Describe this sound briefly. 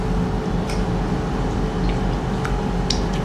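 A steady mechanical hum, like a fan or air-conditioner motor, with a few faint, scattered clicks.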